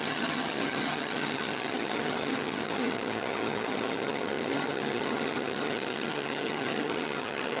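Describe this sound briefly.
PKP Intercity TLK passenger coaches rolling past along the platform as the train departs, with a steady rumble of wheels on the rails.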